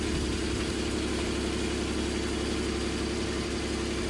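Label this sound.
car engine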